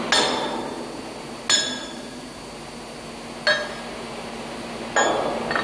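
Hammer blows on a metal tool, bending out the locking tab washers on the lock nuts of a ship's main-engine chain tightener bolt: about five sharp metallic clinks at uneven intervals, each with a brief ring.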